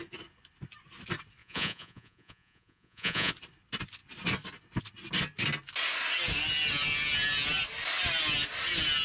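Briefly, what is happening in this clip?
Metalworking on steel square tubing: scattered clicks, taps and scrapes of metal and tools.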